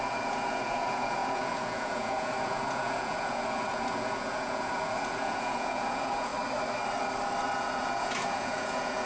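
Metal lathe running steadily with a Mitsubishi 6G75 V6 crankshaft turning in it, a constant mechanical whir with a few steady whining tones. One short click near the end.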